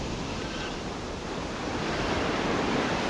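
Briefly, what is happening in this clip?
Ocean surf breaking and washing up a sandy beach.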